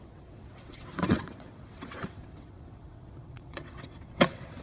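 Handling noises from fitting the high-pressure hose to an electric pressure washer: a dull knock about a second in, a lighter one soon after, and a sharp click near the end as the hose fitting goes into the plastic outlet. The pump is not running.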